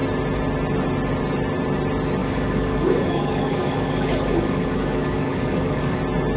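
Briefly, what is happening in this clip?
Moving-head LED wash light running with a steady electrical hum. Its motors give faint whines that glide up and down in pitch as the head moves.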